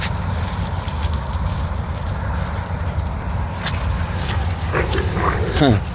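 A few short dog barks in the last second over a low, steady rumble; the last and loudest bark falls sharply in pitch.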